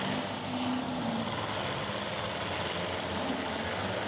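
Several demolition derby cars' engines running together: a loud, steady, dense mechanical noise.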